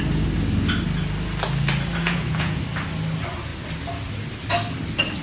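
Scattered light knocks and short ringing clinks, about eight in all and irregularly spaced, over a steady low hum.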